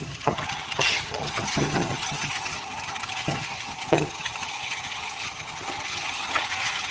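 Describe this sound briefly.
Milk mixture simmering in a nonstick frying pan with a steady hiss, stirred and scraped by a silicone spatula, with a few light knocks of the spatula against the pan.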